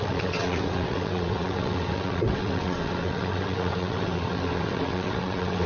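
Steady low hum in the background, with a single dull thump about two and a half seconds in as a motorcycle engine cylinder is handled.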